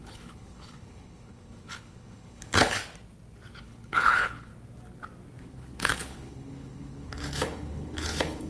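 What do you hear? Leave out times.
Chef's knife cutting a shallot on a plastic cutting board, with the papery shallot skin crackling as it is peeled off by hand.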